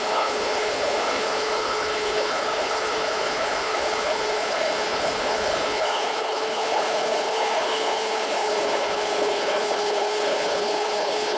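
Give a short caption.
Kobalt XTR cordless hammer drill in hammer mode at speed two, drilling into a concrete block: a steady motor whine over a dense hammering rattle.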